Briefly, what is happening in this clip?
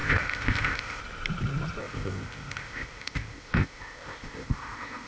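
Handling noise of rain gear being put on: rustling and scattered irregular knocks and clicks over a steady faint background noise.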